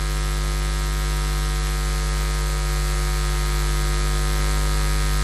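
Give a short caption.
Steady 50 Hz electrical mains hum with its overtones and a faint hiss on the audio feed, with no other sound.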